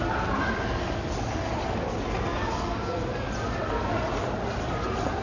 Sainsbury's, Southampton, UK - 021 In the biscuit isle
21 January, ~20:00